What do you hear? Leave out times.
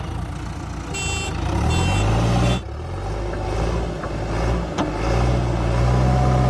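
JCB 3DX Xtra backhoe loader's four-cylinder diesel engine working hard as the front loader bucket pushes into a pile of soil, a steady heavy drone.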